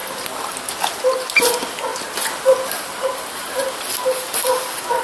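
German Shepherd chewing grapes, a run of irregular wet smacking clicks from its mouth.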